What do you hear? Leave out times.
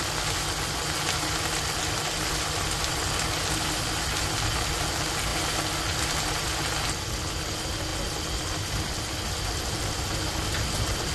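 Vegetable paella simmering in a wide pan: a steady crackling sizzle and bubbling as the rice cooks in the broth.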